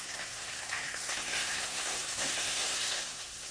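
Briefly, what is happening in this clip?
Starch-dusted pork loin slices frying in oil in a frying pan, sizzling.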